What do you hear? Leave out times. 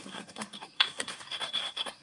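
Stone pestle grinding and crushing peppercorns, salt, garlic and candlenut on a flat stone mortar (cobek and ulekan): irregular gritty scraping of stone on stone, with sharper knocks now and then.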